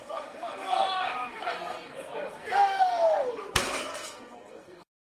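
Onlookers shouting around a deadlift, with a sharp clank of the loaded barbell's iron plates striking the platform about three and a half seconds in. The sound cuts off abruptly near the end.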